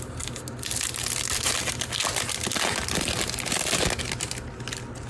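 A 2023 Topps Holiday baseball card pack being torn open, its wrapper crinkling and tearing in a dense run of crackles that dies away about four seconds in.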